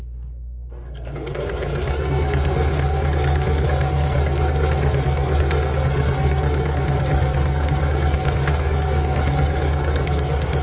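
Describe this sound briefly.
Singer Heavy Duty sewing machine running, stitching through climbing rope, with a steady motor whine.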